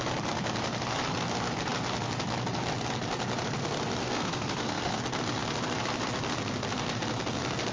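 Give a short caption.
Top Fuel dragster's supercharged nitromethane-burning Hemi V8 idling during a pit warm-up, very loud and steady, with no revving.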